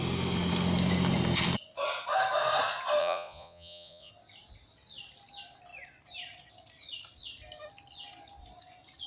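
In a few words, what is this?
rooster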